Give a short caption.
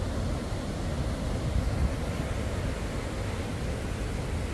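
Dhuandhar Falls on the Narmada River: a steady, loud rush of water pouring over rock ledges.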